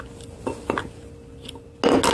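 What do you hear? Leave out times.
A washing machine drain pump, its metal mounting plate and a screwdriver being handled: a run of small clicks, taps and clinks of plastic and metal.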